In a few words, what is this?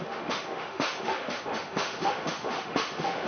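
percussive hits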